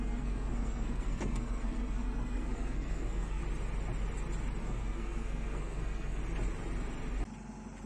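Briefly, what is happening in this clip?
Diesel engine of a JCB 3DX backhoe loader running steadily, heard across several short clips with abrupt changes.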